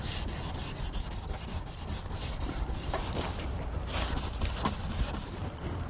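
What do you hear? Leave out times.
600-grit wet sandpaper rubbed by hand back and forth over a plastic headlight lens, a steady scratchy rubbing as the yellow oxidation is sanded off.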